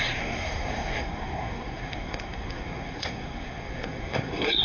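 A cast with a fishing rod from a kayak: a brief swish with line paying out for about a second. About three seconds in comes a single sharp click from the reel. A short high chirp follows near the end.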